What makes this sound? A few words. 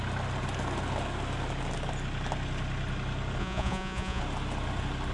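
tractor engine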